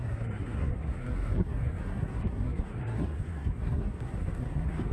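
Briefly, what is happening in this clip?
Loud wind buffeting the microphone on the open deck of a speedboat running fast, over the steady low rumble of the boat under way.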